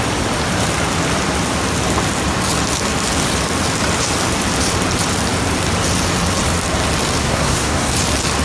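Thin eggplant slices frying in hot oil in a pan: a steady sizzle with a few sharper crackles.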